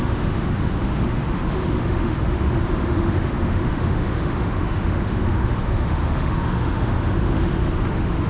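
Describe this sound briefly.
Steady road traffic noise: a low, even rumble of passing vehicles with a steady hum running through it that breaks off briefly now and then.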